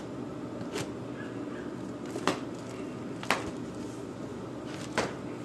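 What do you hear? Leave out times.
Cardboard shipping box being cut open and its flaps pulled back: about six short, sharp cardboard snaps and crackles, over a steady low hum.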